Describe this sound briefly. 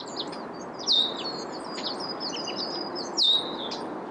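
Male russet sparrow singing.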